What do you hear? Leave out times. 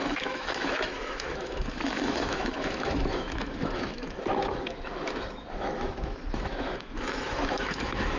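Mountain bike rolling over rough, slippery trail ground: tyre noise with irregular clicks, knocks and rattles from the bike.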